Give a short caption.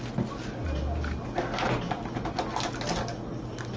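Packaging being handled and opened by gloved hands.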